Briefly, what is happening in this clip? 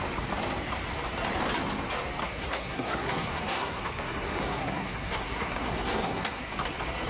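Steam locomotive cab noise: a steady hiss of steam over the running rumble of the engine.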